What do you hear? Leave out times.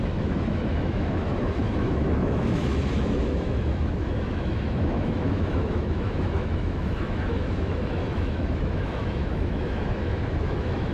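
BNSF freight train cars, coal gondolas and a boxcar, rolling past close by: steel wheels on the rails make a steady, loud rumble with occasional sharp clacks.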